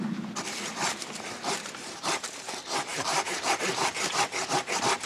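Silky Gomboy 240 folding pull-saw cutting through a green hazel stem: quick, even back-and-forth strokes that start about half a second in and keep going.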